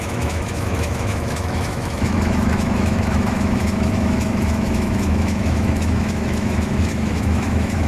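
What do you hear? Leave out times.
Vibrating shaker conveyors of a french fry production line running, driven by electric vibration motors, with potato strips moving over stainless steel mesh trays.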